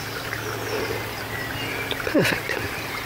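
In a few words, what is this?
birds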